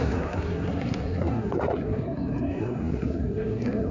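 Steady low rumble of wind and shallow sea water, with one brief voice sound about two seconds in.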